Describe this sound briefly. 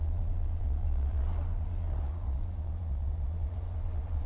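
MAN TGX 470 lorry's diesel engine running, heard from inside the cab while driving.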